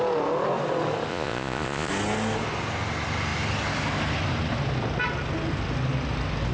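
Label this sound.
car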